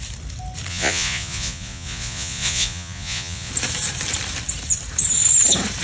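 Light rustling and patter of macaques moving over dry fallen leaves, with thin, high wavering chirps in the second half.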